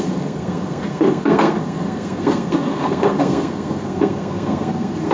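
Scattered knocks and bumps of hard plastic as small children crawl against and push a toddler's plastic play slide, the loudest two close together about a second in.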